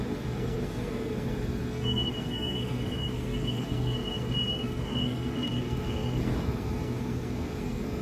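Sydney Trains Waratah A set electric double-deck train standing at the platform, its equipment giving a steady low hum. A thin high tone is held for about four seconds in the middle, and near the end a hiss rises as the train gets ready to move off.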